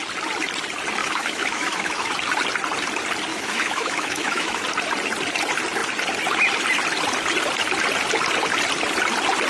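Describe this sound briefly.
A small creek babbling over rocks.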